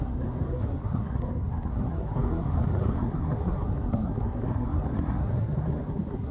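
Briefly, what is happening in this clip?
Heavy wind buffeting the microphone of a HOOT dinghy sailing through choppy water, with water rushing and spraying off the hull.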